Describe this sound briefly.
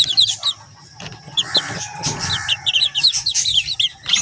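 Several young hens chirping in rapid high-pitched runs and clucking, with scattered sharp taps as they peck at a plastic feeder.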